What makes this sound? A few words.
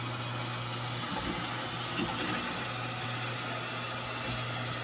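skinning machine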